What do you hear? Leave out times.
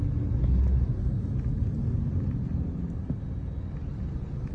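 Road traffic heard from a moving taxi: car engines and a steady low road rumble.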